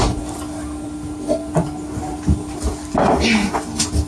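Small handling and mouth noises from the pianist drinking from a ceramic mug and setting it back down: a short sound at the start and a louder one about three seconds in. A steady low hum runs underneath.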